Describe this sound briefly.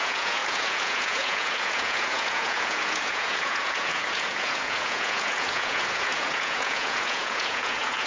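Audience in a concert hall applauding steadily after the orchestra's final chord dies away.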